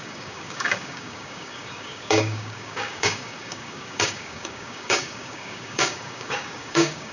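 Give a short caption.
Machete chopping into a bamboo pole: a couple of light taps.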